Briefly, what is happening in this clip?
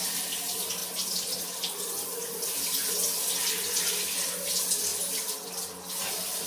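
Water spraying steadily from a handheld shower head onto hair and splashing on a tiled floor as lather and hair dye are rinsed out.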